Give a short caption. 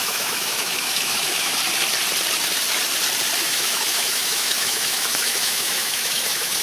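Small stone waterfall spilling into a koi pond.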